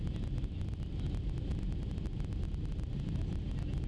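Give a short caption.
Steady, deep roar inside the cabin of a Boeing 767-300 on final approach with flaps extended: engine and airflow noise.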